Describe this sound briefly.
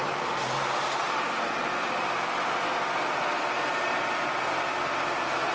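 A farm tractor's diesel engine runs steadily as the tractor drives along, heard from the driver's seat.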